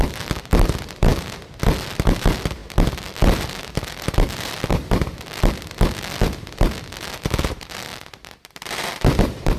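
Lesli Exploding Eagle fireworks showbox (a multi-shot cake) firing: a rapid string of sharp bangs, about two or three a second, over continuous crackling from the bursting stars. Near the end a tight cluster of heavier bangs, then a trailing crackle.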